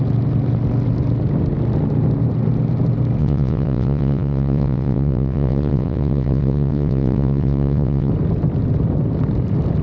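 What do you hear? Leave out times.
Harley-Davidson Fat Boy's V-twin engine running steadily while riding at road speed, heard close up from a frame mount, mixed with wind and road noise.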